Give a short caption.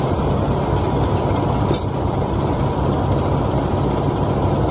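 Heavy truck engine running steadily, with a steady low hum.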